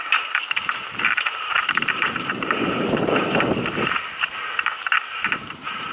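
Mountain bike rattling over a rough dirt trail on a descent, with quick irregular clicks and clatter. Wind buffets the microphone in the middle and again briefly near the end.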